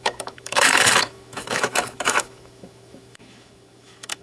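Plastic clicks and clunks from handling a small RCA portable cassette recorder and working its piano-key buttons: a louder clatter about a second in, then a few lighter clicks, before it falls quiet.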